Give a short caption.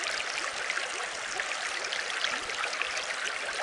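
Steady bubbling of aquarium water: a continuous dense fizz of many small bubbles popping at an even level.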